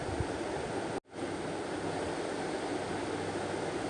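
Steady background hiss of room tone, with a brief total dropout to silence about a second in.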